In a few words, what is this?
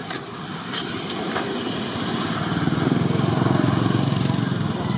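vehicle engine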